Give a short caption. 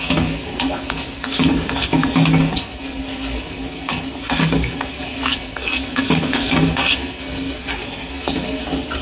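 A spoon stirring thick melting chocolate in a stainless steel bowl, with irregular scrapes and light clinks against the metal.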